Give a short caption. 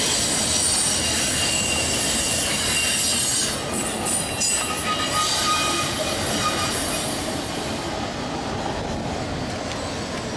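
Autorack freight cars of a CN train rolling past with steady wheel and rail noise. Faint thin wheel squeals come and go over it.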